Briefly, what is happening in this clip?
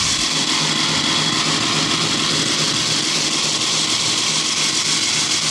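Belt grinder started after a click, its abrasive belt running steadily at turned-down speed over the new S-grind platen.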